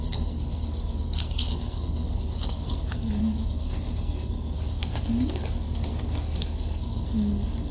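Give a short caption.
Potato chips crunched while being eaten: a few sharp crunches, over a loud steady low hum.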